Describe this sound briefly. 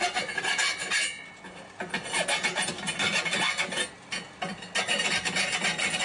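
Hand file rasping on steel in long scraping bouts, three main runs of filing with short pauses between.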